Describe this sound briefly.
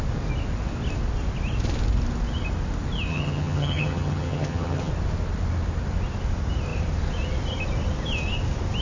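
Sparrows and starlings feeding, chirping in a steady scatter of short, high chirps, over a steady low rumble.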